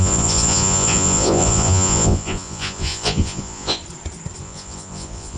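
Floured hands pressing and patting a ball of paratha dough flat on a plastic board: soft pats with a few light taps, quieter after about two seconds.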